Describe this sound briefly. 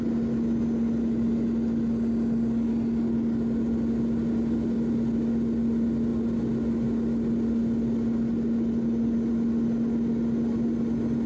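Boeing 717 cabin noise beside its rear-mounted Rolls-Royce BR715 turbofan during descent: a steady engine drone with one strong, constant low hum.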